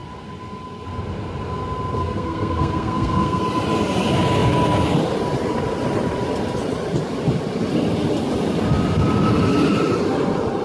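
Newag Impuls electric multiple unit running in along the platform: wheels rumbling on the rails, growing louder as the cars pass close by, with a steady high whine over the first several seconds.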